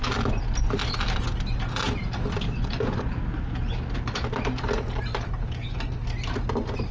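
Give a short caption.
Irregular metallic clinks and rattles of hands-on garage work.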